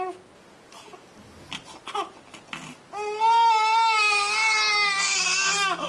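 Newborn baby crying during a heel-prick blood test. A short cry at the start, a pause of about three seconds with small gasps, then one long cry from about three seconds in that turns rough near its end.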